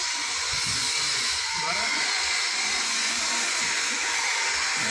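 Goat bleating, once briefly about two seconds in and again in a longer, wavering call near the end, over a steady loud hiss.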